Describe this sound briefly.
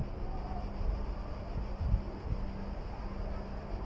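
A single shot from a recurve bow.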